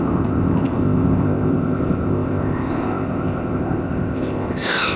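Metro-station elevator running, a steady low rumble, with a short loud burst of noise and a falling squeak near the end.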